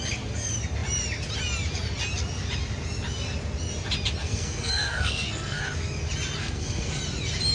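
A flock of gulls calling over and over, many short squawking calls overlapping as they circle for food held out by hand, over a steady low rumble.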